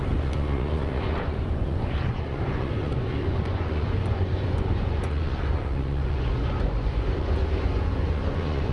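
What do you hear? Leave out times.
Union Pacific diesel locomotives leading a freight train, their engines running with a steady low drone.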